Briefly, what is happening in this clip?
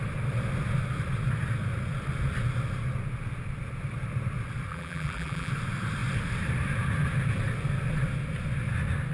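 Wind rushing over a body-worn camera's microphone under an open parachute canopy: a steady rush that eases gradually.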